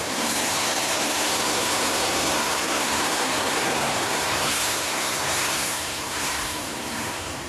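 Water poured into a metal kadhai of hot ghee and roasted semolina, which sizzles and hisses hard as it boils up; the hiss eases a little near the end.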